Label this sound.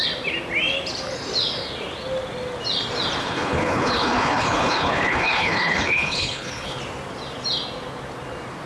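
bird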